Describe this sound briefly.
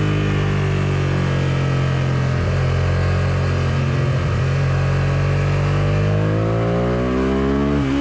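A 1999 Suzuki SV650S's V-twin engine on an Akrapovic full exhaust system, under way.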